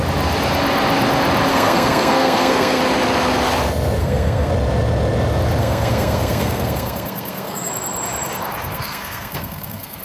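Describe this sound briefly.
Scania truck's diesel engine and road noise, a steady low rumble that changes abruptly several times.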